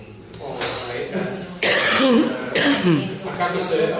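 A person coughing, two sudden loud coughs about two and three seconds in.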